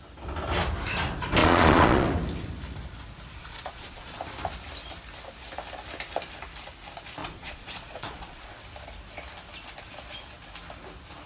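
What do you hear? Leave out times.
A rat struggling in a glass tank of water under a layer of polystyrene foam beads.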